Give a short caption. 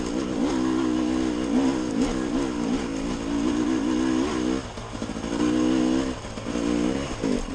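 Dirt bike engine running under way, its revs rising and falling with the throttle, the pitch dropping off briefly several times as the throttle is rolled off.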